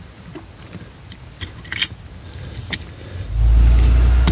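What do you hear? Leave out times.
Small metal carburetor parts clicking and ticking as they are handled and fitted: the choke linkage going onto a Nikki carburetor.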